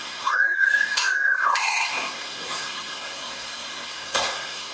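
Common hill myna giving two loud whistles about half a second in, each rising, held briefly, then falling away, the second sliding lower. A few short clinking notes follow, and a short scratchy noise comes later, over a steady hiss.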